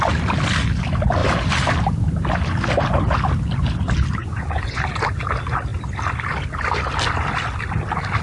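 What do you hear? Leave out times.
Bare feet wading and churning shallow muddy water.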